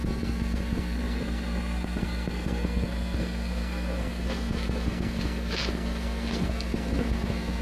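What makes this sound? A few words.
hum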